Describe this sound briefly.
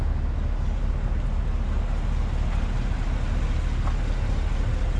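Isuzu NPR HD gas truck engine idling steadily with a low rumble.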